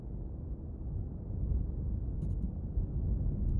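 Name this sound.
ambient rumble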